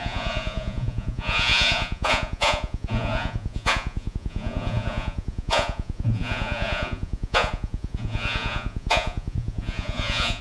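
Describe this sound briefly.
Steel drywall knife scraping setting-type joint compound (hot mud) off a hawk and along metal corner bead.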